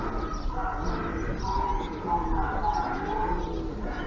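Pouter pigeons (palomos buchones) cooing over and over, several low coos overlapping, with faint high chirps among them.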